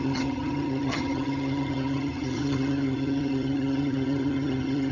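Steady mechanical hum with a constant pitched tone, and one sharp click about a second in.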